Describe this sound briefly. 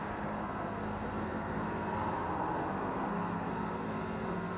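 Motorcycle engine pulling away from slow running.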